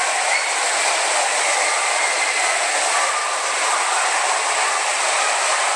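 Steady, loud wash of splashing water from spray fountains and pools in a large indoor water-park hall, mixed with the indistinct chatter and shouts of a crowd of swimmers.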